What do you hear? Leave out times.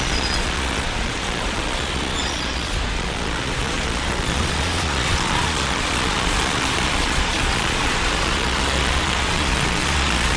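Heavy rain falling steadily on a city street, an even hiss, with a low rumble of passing traffic that swells and fades several times.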